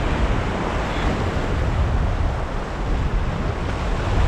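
Ocean surf washing in over the rocks, with wind rumbling on the microphone.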